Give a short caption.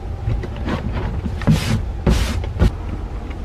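Handling sounds of a cardboard model-kit box on a workbench: several dull knocks as it is picked up and set down.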